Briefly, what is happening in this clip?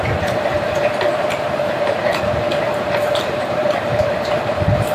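Close-up eating sounds: chewing, with small scattered clicks as chicken is pulled off a wooden skewer and picked from a ceramic plate, over a steady background hum.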